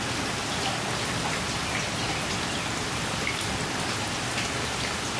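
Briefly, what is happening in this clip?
Heavy rain falling steadily.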